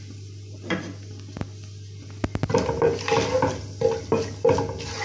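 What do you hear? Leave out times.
A wooden spoon stirring and scraping whole spices around hot oil in a nonstick pot.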